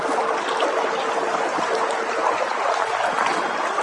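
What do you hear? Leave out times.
Choppy water lapping and slapping against a small boat's hull as it moves, with a few light knocks.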